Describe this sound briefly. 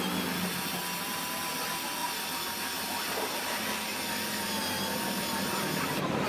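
Cordless drill running steadily with a faint motor whine, its bit working a bolt on a chainsaw engine beside the cylinder fins.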